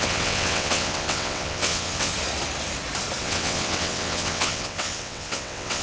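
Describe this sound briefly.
Freight train of covered hopper wagons rolling past, wheels clicking and clacking over the rail joints in an irregular stream of sharp knocks over a steady rumble.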